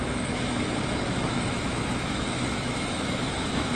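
Loud, steady drone of running engines with a constant high whine, unbroken throughout.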